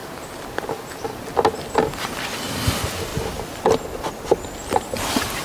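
Paintbrush dabbing and stroking oil paint on a canvas: a series of soft, irregular taps with a short brushing scrape near the end.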